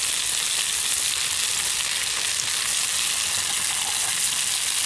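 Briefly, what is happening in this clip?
Food sizzling steadily in a pan, slowly growing louder, with a few sharp pops.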